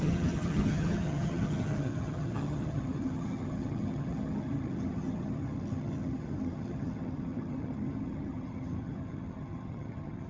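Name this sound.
train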